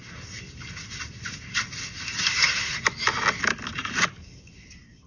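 Rustling and scraping handling noise with scattered sharp clicks, growing louder and then cutting off about four seconds in.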